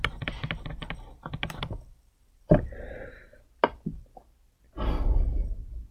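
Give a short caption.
Stylus tapping and clicking on a tablet screen during handwriting.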